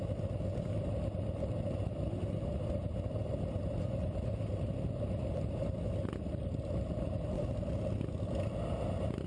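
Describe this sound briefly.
Harley-Davidson Fat Boy Lo's air-cooled V-twin running steadily at idle among other idling motorcycles.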